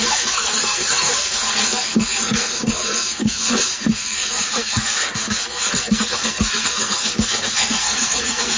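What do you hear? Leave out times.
A cloth rubbing dye into a guitar's wooden top in quick, short, faint strokes.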